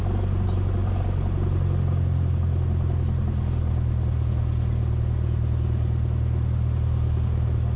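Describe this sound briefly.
Light single-engine airplane's piston engine and propeller running steadily at low taxi power, heard from inside the cockpit.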